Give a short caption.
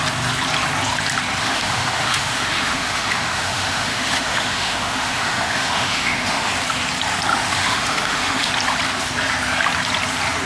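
Water sloshing and trickling in a plastic tub as hands rub a soaked kitten's fur during a flea bath, with many small splashes and drips.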